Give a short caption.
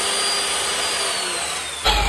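Electric power saw cross-cutting a WPC wall panel in two runs.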